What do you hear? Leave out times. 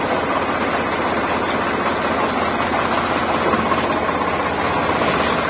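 Steady engine-like running sound, even and unbroken, with no clear revving.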